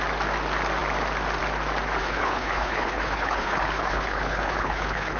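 A large audience in a hall applauding, a dense steady clapping that thins to a few separate claps near the end.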